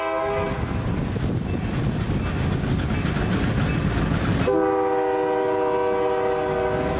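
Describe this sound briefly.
Freight train locomotive horn sounding two blasts.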